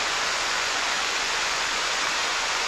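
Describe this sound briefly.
Water pouring over a weir, a steady rush with no letup.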